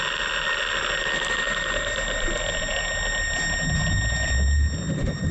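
A faint, steady high-pitched whine, with light handling sounds and a short knock about four and a half seconds in.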